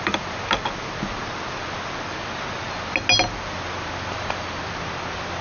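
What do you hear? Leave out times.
Camp cookware and utensils handled by hand: a few light clicks and clatters.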